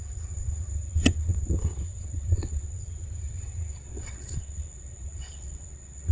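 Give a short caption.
Steady high-pitched insect drone over a low rumble, with scattered soft clicks and rustles.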